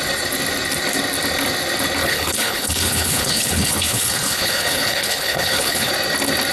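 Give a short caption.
Tap water running steadily into a stainless steel sink, splashing over hands as makeup brushes and a makeup sponge are rinsed and squeezed under the stream.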